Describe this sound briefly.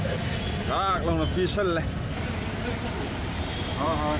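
A steady low engine rumble, like road traffic or an idling vehicle, under voices talking in short bursts.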